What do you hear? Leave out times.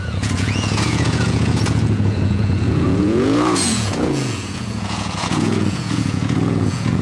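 Off-road vehicle engine revving hard several times, its pitch climbing and falling with each burst.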